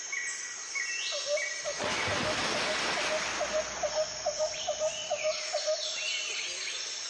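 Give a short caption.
Birds calling and chirping.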